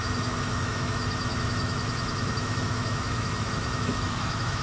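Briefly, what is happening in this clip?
1995 Ford F-150 engine idling steadily, running on without stumbling or cutting out while the cleaned ignition connector is shaken: a sign that the no-spark fault, caused by a dirty connector, is cured.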